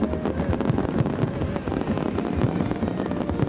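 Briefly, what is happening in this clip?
Fireworks finale: many shell bursts and crackling effects overlapping in a dense, continuous volley with no let-up.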